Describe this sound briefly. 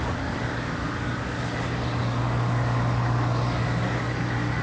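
Steady low hum of aquarium pumps and equipment over an even rushing noise.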